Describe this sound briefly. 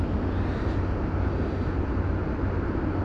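Road traffic on a city street.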